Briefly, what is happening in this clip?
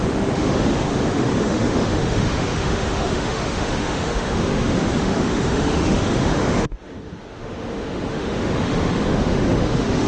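Wind buffeting the GoPro's microphone.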